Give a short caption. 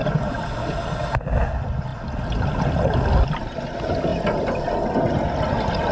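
Sloshing and gurgling of water as heard by a camera underwater or at the waterline, muffled and strongest in the low end. It breaks off abruptly several times and carries straight on.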